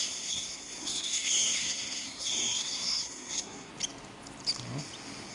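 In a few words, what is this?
surgical suction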